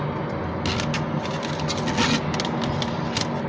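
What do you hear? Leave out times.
Handling noise: a handful of short, sharp plastic clicks and scrapes from hands moving a black plastic case and a phone, over a steady background hum.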